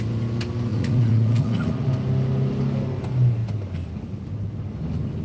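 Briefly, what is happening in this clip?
Car engine running, heard from inside the cabin.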